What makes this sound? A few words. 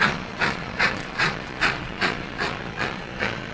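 steam locomotive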